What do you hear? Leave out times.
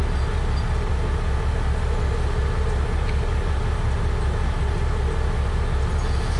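Large truck engine idling steadily, a loud, low, even rumble.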